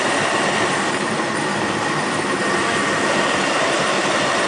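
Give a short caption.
Metal lathe running while a cutting tool turns a steel shaft: a steady machine noise with a constant high whine.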